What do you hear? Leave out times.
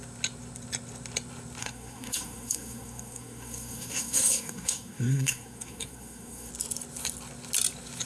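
Close-miked chewing of grilled chicken heart skewers: wet mouth clicks and smacks scattered throughout.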